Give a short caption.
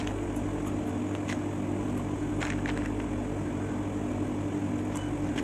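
Steady low hum of a kitchen exhaust hood fan, with scattered faint clicks and crinkles of aluminium foil as food is picked from it by hand.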